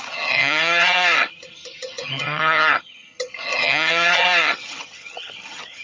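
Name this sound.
cow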